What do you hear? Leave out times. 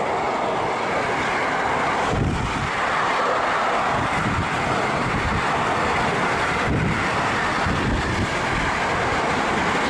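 Intermodal freight train of container and tank-container wagons, hauled by an electric locomotive, passing close by at speed.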